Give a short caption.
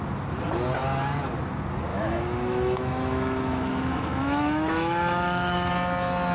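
Two-stroke 26 cc gas engine of a large RC model airplane running in flight, its propeller note rising and falling in pitch as the plane makes passes overhead.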